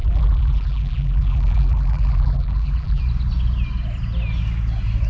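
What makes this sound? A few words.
wind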